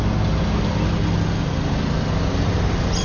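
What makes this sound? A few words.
traffic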